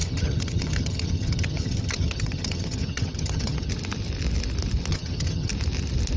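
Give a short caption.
Brush-pile fire of dry branches burning, with many irregular sharp crackles and pops over a low steady rumble.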